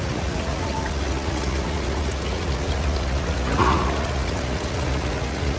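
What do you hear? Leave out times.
Steady rush of running water.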